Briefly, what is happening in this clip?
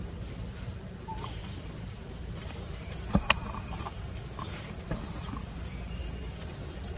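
Steady high-pitched insect chorus, an unbroken drone in two high bands, with a few sharp clicks.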